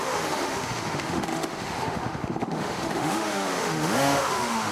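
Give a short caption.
ATV (four-wheeler) engine revving up and down over and over.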